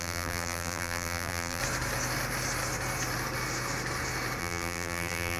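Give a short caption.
Dual-head laser engraving machine running while it engraves wood.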